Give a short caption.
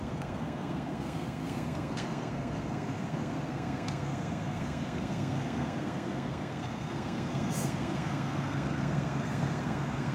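A 2017 Spartan Gladiator/Smeal pumper fire engine's diesel engine runs steadily as it pulls out of the station.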